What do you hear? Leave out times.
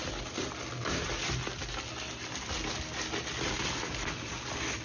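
Plastic mailer bag and packaging crinkling and rustling as they are handled.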